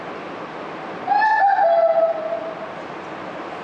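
A person blowing their nose hard into a handkerchief, giving one loud honk of about a second and a half that starts a little over a second in and drops slightly in pitch partway through.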